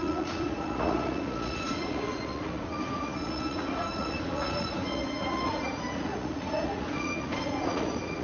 Levent metro station, a week of transit, monday morning - Levent metro station, a week of transit, thursday morning
What was yesterday?
Istanbul Province/Istanbul, Turkey